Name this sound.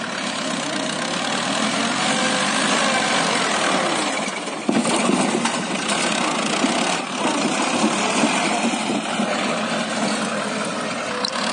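tractor engine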